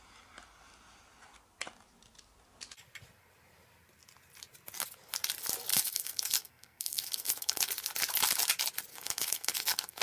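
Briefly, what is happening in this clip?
Foil trading-card pack being torn open and crinkled by hand.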